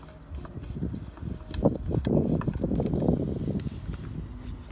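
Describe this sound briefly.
A screwdriver and knife blade clicking and scraping against the plastic license plate light housing as it is pried out of a BMW 335i's trunk lid.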